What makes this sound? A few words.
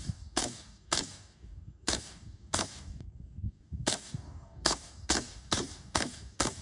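air rifle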